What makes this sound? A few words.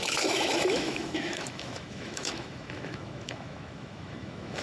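splash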